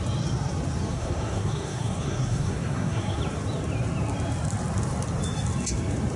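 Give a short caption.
Scattered short bird chirps over a steady low rumble.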